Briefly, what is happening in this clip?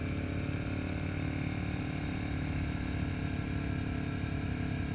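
Motorcycle engine heard from the bike the camera rides on, running steadily under way with wind noise.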